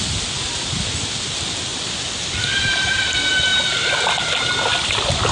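Gentle water trickling and splashing at the side of a small wooden boat, with small sharp splashes and knocks in the second half. A few high, steady whistling calls sound about two and a half seconds in.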